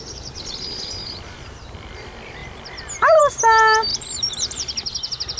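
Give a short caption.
Birds singing and trilling in open countryside.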